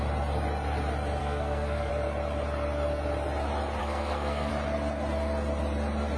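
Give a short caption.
Mosquito-fogging machine (fumacê) running: a steady engine drone with a strong low hum and a few constant tones above it.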